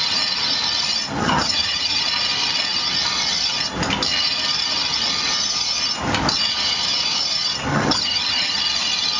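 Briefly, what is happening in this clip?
Steel sword blade being ground on a large spinning grinding wheel: a steady, loud, high hissing grind.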